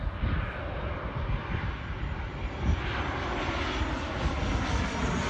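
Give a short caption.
Boeing 737 airliner on landing approach passing low overhead.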